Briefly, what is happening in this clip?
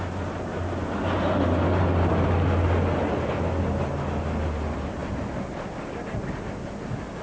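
A motor vehicle drives past.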